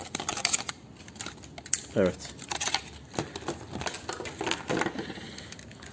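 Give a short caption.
Clear plastic packaging crinkling and rustling in the hands as a microphone's coiled cable and parts are unwrapped, with scattered small clicks from the handled pieces.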